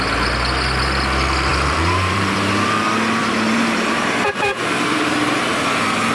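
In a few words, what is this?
tractor engine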